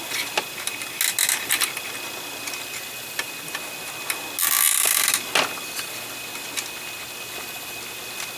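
Fingers handling thin wires and plastic parts of a scale-model dashboard: a few small clicks about a second in, then a scratchy rustle lasting about a second about four and a half seconds in.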